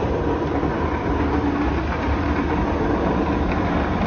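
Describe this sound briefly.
Steady mechanical din of road-works machinery.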